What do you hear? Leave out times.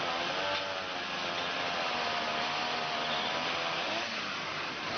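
Motor vehicle engine running, its pitch rising and falling as it works.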